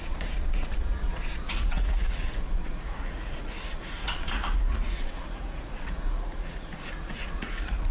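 Stylus nib scratching and tapping on a drawing tablet as lettering strokes are drawn, in short clusters a couple of seconds apart, with a few light key clicks between them.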